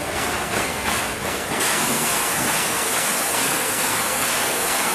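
Baldwin steam locomotive standing and letting off steam: a loud, steady hiss that grows stronger in the highs about two seconds in.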